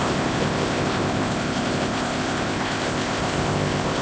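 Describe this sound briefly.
Kubota DC70 combine harvester running steadily while cutting and threshing rice: a constant low engine hum under the rattle and whirr of the machinery.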